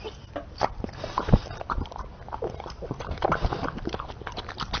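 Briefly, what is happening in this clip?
French bulldog eating leafy greens from a bowl of broth: irregular wet chewing and lip-smacking clicks as it pulls a leaf from the bowl and licks its lips.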